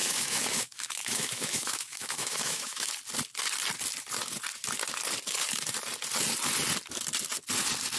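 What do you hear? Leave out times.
Bubble wrap and plastic packaging crinkling and crackling as it is handled and folded around small packets, with tape being torn from a handheld dispenser.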